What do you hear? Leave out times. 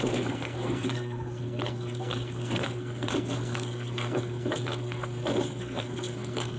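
Close-miked crunching and chewing of uncooked white rice coated in peanut butter: dense, irregular crisp cracks as the hard grains break between the teeth, over a steady low electrical hum.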